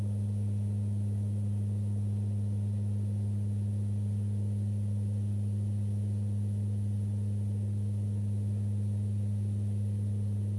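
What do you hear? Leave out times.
Loud, steady cabin drone of a C-130 Hercules in cruise: its four turboprop engines and propellers give a deep, unchanging hum with a rushing noise underneath.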